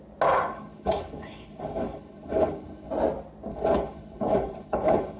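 Handheld crank can opener on a metal can: one sharp click about half a second in, then a run of short cutting strokes, about one and a half a second, as the key is turned around the lid.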